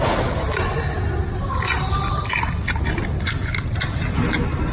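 Giant panda chewing food at close range, with irregular sharp crunches; the loudest comes about a second in. A steady low hum runs underneath.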